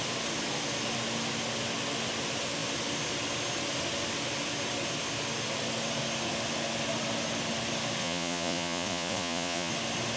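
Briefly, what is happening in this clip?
Gas-turbine engine of a modified pulling tractor running with a loud, steady jet whine.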